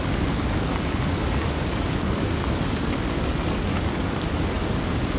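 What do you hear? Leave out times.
A steady, even wash of noise, like rain, deepest in the low range, with faint scattered ticks and no change throughout.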